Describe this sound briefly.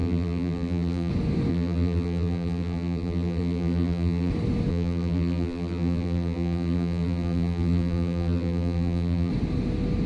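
Airbus A320-200 cabin noise from a window seat over the wing during descent on approach: a loud, steady roar of the jet engines and rushing air, with a constant mid-pitched drone and a fainter higher tone running through it.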